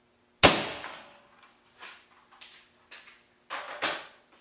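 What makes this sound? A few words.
air rifle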